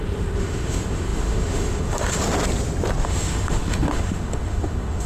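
Steady low wind rumble on the microphone. About two seconds in, a rustling burst of handling noise, then a few sharp clicks over the next two seconds, as a small bass is let go and the fishing rod is taken up again.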